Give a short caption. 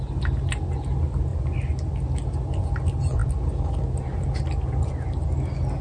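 A cat chewing food from a plate, faint chewing with small scattered clicks over a steady low hum.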